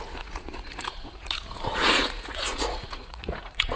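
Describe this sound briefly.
Close-miked eating sounds: biting into, tearing and chewing braised meat on the bone, a string of sharp mouth clicks and noisy bites.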